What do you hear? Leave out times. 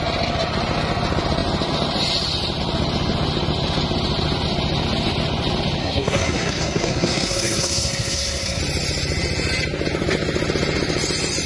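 Sawmill table circular saw ripping a mahogany log lengthwise: a loud, steady machine noise of the spinning blade cutting through the wood.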